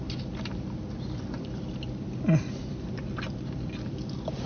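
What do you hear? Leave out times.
A man chewing a mouthful of four-patty cheeseburger, with faint soft wet crackles and ticks, over a steady low hum.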